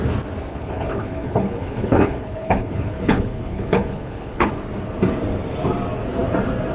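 Escalator running: a steady mechanical rumble with a faint whine and a regular clack about every half second as the steps move.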